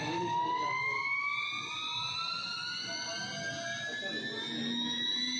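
CNC router spindle spinning up: a steady whine that keeps rising slowly in pitch as the motor ramps up to speed.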